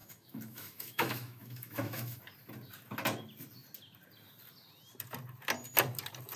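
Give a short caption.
An old washing machine being taken apart by hand: sheet-metal panels and plastic parts knocking and clattering.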